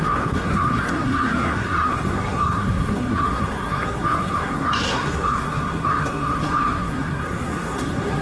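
A crow calling in a long series of short, arched calls, one every half second or so, that stop about seven seconds in.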